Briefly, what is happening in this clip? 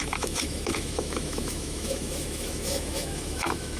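Metal hand tool scraping and tapping at a backhoe's battery terminal post and cable clamp to clean off built-up grime: irregular sharp clicks and short scrapes, sometimes several in quick succession.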